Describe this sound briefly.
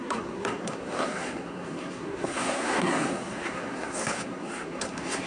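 Handling noises from a portable external hard drive and its micro USB cable: a series of short clicks and taps as the connector is pushed in and the drive is picked up and set down.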